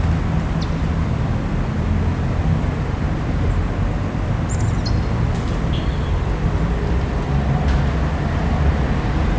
San Martin, Tacna, Peru - No Church bells
Crossing the border between Chile and Peru by night, arriving early in Tacna. Passing my time at the square in front of the church, recording the morning - a city waking up.
7 January 2018, ~06:00